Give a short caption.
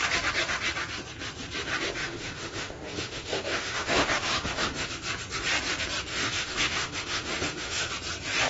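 Blue shop paper towel rubbed over a wet oil-painted stretched canvas to blend the paint.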